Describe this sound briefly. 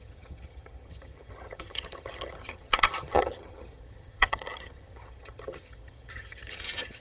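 Nail-art tools and small objects handled during a manicure.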